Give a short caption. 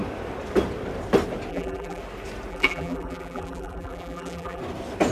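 Railway wagons rolling along jointed narrow-gauge track.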